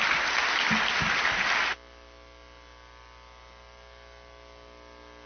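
Audience applause for about two seconds, cutting off abruptly into a steady electrical mains hum, a buzz of many evenly spaced tones, for the rest.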